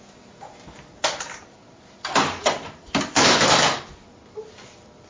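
Rummaging at a cabinet: a sharp knock about half a second in, then two loud bursts of scraping and rustling as things are handled and moved.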